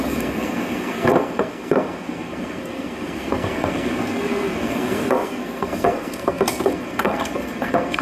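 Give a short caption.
Scattered clinks, taps and knocks of things being handled on a table, a few of the early ones short and ringing, over a steady background hum.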